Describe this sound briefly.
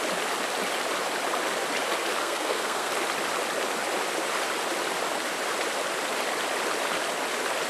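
Shallow rocky stream flowing over stones and small riffles: a steady, even rush of running water.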